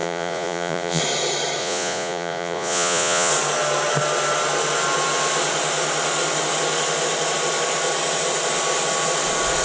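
Small electric motor in a radio-controlled model truck whirring. About two and a half seconds in it speeds up, rising in pitch and getting louder, then runs steadily.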